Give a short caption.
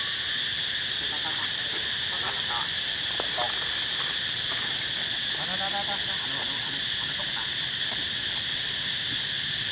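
A steady, high-pitched drone of insects calling in chorus, running unbroken at an even level.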